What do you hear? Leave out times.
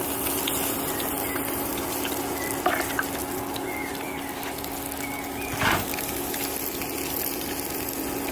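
Chip-coated chicken pieces deep-frying in a pan of hot oil: a steady sizzle and bubbling, with a few sharp clicks.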